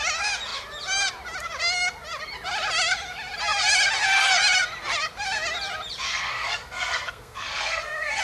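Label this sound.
cockatoo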